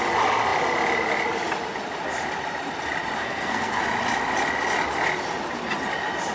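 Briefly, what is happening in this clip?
Tatra 815 8x8 truck's diesel engine working under load as it climbs over a steep sandy crest.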